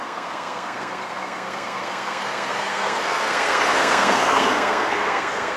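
Road traffic on the carriageway alongside: a steady hiss of tyres, with a vehicle passing close about halfway through, swelling and then fading.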